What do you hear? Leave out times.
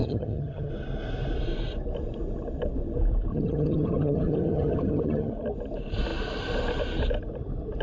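Scuba diver breathing through a regulator underwater.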